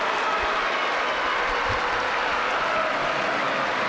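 Football crowd applauding and cheering a goal, a steady wash of noise.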